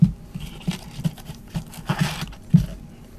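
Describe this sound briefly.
Gloved hands handling a trading-card box, its foam insert and a hard plastic card holder: soft rustling and small clicks.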